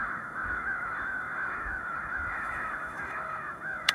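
Many crows cawing at once in a dense, unbroken chorus, with one sharp click about four seconds in.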